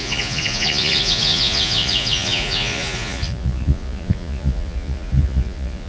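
Songbirds singing, a fast run of high repeated chirps, for the first half. After a sudden cut the birdsong is gone, and a few low dull thumps follow, from handling close to the microphone.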